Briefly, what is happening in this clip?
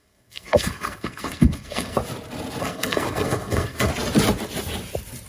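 Cardboard rustling and scraping with scattered knocks as a cat moves about inside a box.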